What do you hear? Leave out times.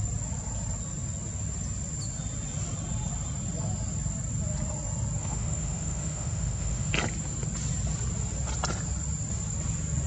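Outdoor ambience: a steady, high-pitched insect drone over a constant low rumble.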